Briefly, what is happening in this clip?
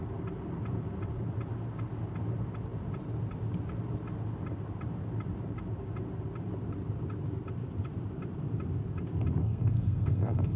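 Car in motion heard from inside the cabin.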